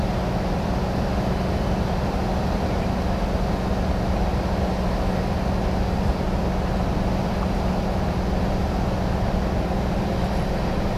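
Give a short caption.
An engine running steadily at a constant speed, an even drone that does not change.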